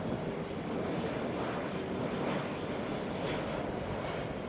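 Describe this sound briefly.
Airbus A330 airliner on final approach to land: a steady jet engine rumble with a high whine that drifts slowly in pitch.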